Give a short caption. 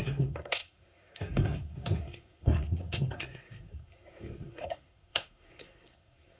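Handling noise as copper wire is fed through a hole in a plastic conduit coil former: scattered light clicks and rustles.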